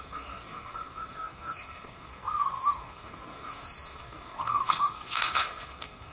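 Steady high-pitched drone of insects, with a few faint short chirps. A sharp click about five seconds in.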